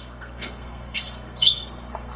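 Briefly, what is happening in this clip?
Budgerigar chirping: a string of short, sharp high calls.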